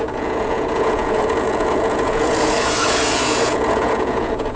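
Drill press running with a steady hum, a hinge-boring bit spinning in the chuck, and boring a test hole into melamine-faced particleboard, with a harsher cutting hiss for about a second in the middle.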